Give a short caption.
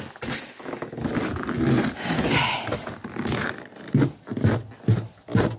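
A door knocks shut.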